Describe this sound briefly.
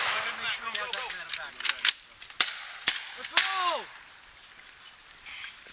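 Small-arms fire in a firefight.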